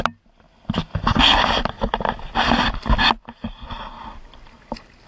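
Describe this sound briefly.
Water splashing around a kayak, from paddle strokes and from a swimmer's front-crawl arm strokes alongside. A few sharp knocks from paddle handling come first.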